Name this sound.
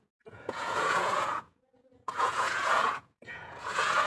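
trowel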